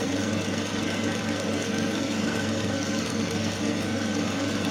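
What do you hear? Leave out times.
Single-phase capacitor-run induction motor driving a coupled load machine under load at about 1444 rpm: a steady hum with a mechanical whir from the turning shaft set.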